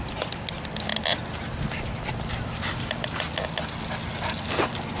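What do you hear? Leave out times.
Great Dane trotting and panting beside a moving bicycle.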